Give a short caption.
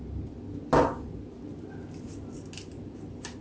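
Hands handling and pressing cut paper strips onto a paper collage on a plastic-covered table: light rustling with a few sharp taps and clicks.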